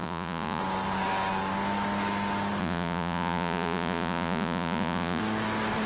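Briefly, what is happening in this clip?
Electric motor and propeller of a Multiplex FunCub RC plane running in flight, heard close up from a camera on the wing, with a steady buzzing whine over a rush of air.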